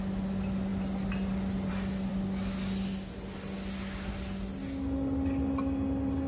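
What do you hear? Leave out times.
Aluminium die-casting shop machinery running with a steady low hum, a hiss and scattered metal knocks and clanks.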